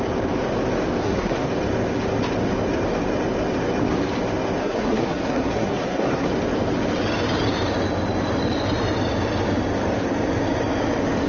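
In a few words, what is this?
train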